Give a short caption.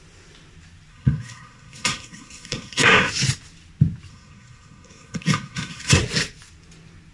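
Kitchen knife cutting a red onion on the counter.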